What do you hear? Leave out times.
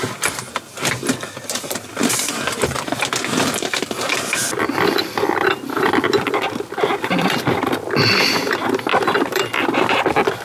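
Irregular clicking, rattling and rustling of a Mercedes 300D's replacement ignition lock being pushed and worked into its sleeve in the steering column by gloved hands, while trying to get its retaining pin to snap into place.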